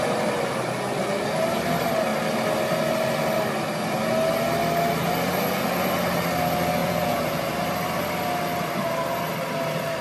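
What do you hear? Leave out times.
Farm tractor diesel engines working through deep mud. For the first two-thirds the engine note wavers up and down under load. After an abrupt change it becomes a louder, lower, steady engine sound.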